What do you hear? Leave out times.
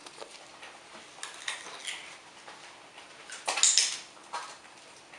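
Sharp clicks of a dog-training clicker and small handling noises.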